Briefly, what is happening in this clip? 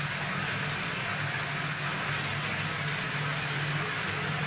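Water tap running at full flow into a brimming bathroom tub, the stream gushing and splashing steadily with a low hum underneath.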